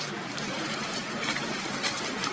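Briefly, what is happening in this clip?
Steady rushing outdoor background noise, with scattered short dry crackles of leaf litter being handled.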